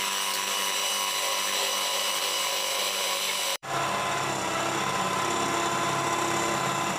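Electric hand mixer running steadily as its beaters whip eggs and sugar into a pale, foamy sponge-cake batter. It breaks off for an instant just under three and a half seconds in, then runs on and fades away near the end.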